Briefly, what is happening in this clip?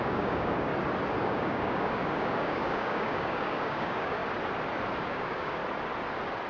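Steady rushing noise of small waves washing onto a beach, mixed with wind.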